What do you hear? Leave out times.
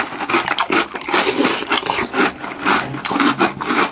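Close-up crunching of Oreo O's chocolate cereal being chewed in milk, the pieces still crisp after soaking, with wooden spoons scraping the glass bowls. The crunching is dense for most of the time.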